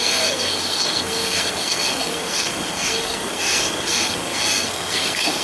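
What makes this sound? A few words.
grackle chicks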